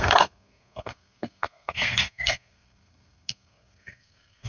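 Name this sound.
dog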